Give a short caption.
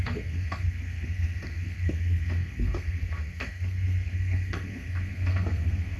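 Hand-turned Phillips screwdriver driving fine-thread screws with washers into the wooden feet of a spinning wheel: many small, irregular clicks and ticks as the screw turns, over a low hum.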